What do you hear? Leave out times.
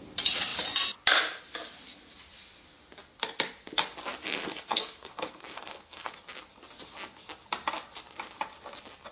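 Irregular clinks and gritty scrapes of spiral compact fluorescent bulbs being screwed into the sockets of a softbox light's multi-bulb holder by gloved hands.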